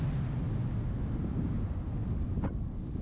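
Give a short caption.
Wind from the airflow of a paraglider in flight buffeting the camera microphone, a steady low rumble.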